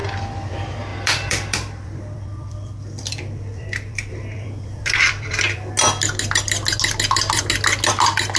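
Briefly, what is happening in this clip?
A metal fork beating eggs in a small bowl, the tines clicking rapidly and evenly against the bowl.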